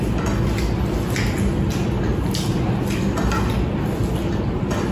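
Soft, wet squishing of fingers kneading and mixing rice with egg curry on plates as people eat by hand, with a few faint clicks.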